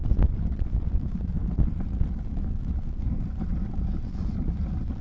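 Wind buffeting the microphone over the rumble of a bicycle rolling along a dirt woodland trail. A couple of sharp knocks near the end as the bike jolts over bumps.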